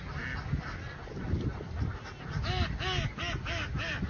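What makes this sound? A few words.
duck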